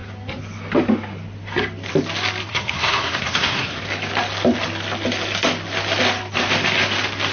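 A few light knocks, then a thin plastic bag crinkling and rustling as a small speaker is pulled out of its wrapping, a dense crackle from about two seconds in.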